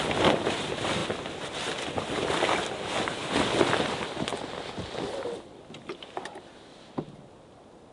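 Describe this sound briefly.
The canvas and mesh walls of an awning room are being handled and opened up: fabric rustling with clicks and fastener sounds.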